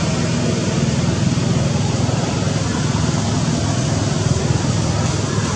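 Steady low rumble with a hiss over it, unbroken and without any distinct calls or knocks.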